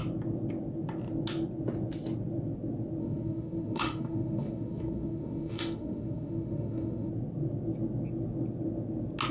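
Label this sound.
circuit board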